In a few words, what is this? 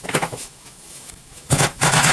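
power tool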